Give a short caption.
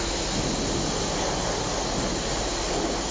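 Self-service wash pressure lance spraying hot soapy water onto a motorcycle: a steady, loud hiss of the jet with a faint pump hum beneath.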